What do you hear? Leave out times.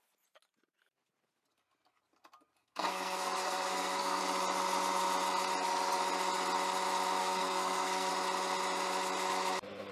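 Restored bandsaw with a metal-cutting blade running and cutting test pieces of acrylic, teak and brass, a steady motor hum under the noise of the blade in the cut.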